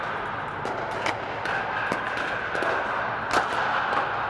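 Pickleball paddles hitting plastic balls on several courts: sharp, irregular echoing pops, the loudest about three and a half seconds in, over a steady background din.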